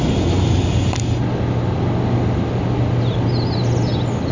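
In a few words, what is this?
electric locomotive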